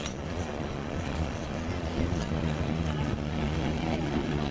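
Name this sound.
tram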